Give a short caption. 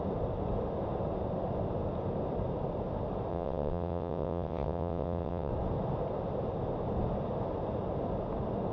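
Waterfall: falling water making a steady, unbroken deep rush, heaviest in the low range.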